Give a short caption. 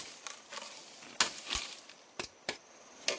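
A machete chopping into bamboo stems.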